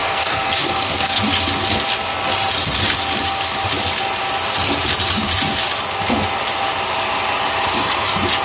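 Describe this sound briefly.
Hart vacuum cleaner running, its hose wand sucking up buttons, sequins and glitter with a dense clatter and rattle of the pieces through the hose over the motor's hum.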